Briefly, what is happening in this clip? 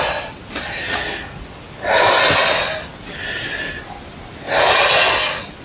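A man's slow, deep breathing, recovering after sledgehammer work on tyres.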